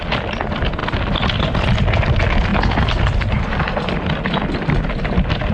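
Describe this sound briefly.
Mountain bike descending a loose rocky gravel trail: tyres crunching over stones, with rapid, irregular clatter and rattling from the bike and a heavy rumble of wind on the helmet-mounted microphone.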